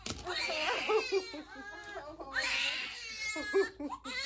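Two-month-old babies crying hard from their vaccination shots in the leg: long, high wails, each about a second and a half, broken by short gasps for breath.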